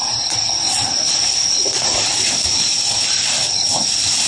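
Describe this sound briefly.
A steady high-pitched insect chorus, with scattered brief rustles and knocks as a young elephant tosses and drags a long garden water pipe through dry grass.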